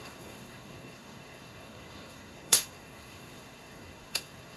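Scissors snipping a flat green lacing strand: two sharp snips, about a second and a half apart, the first louder.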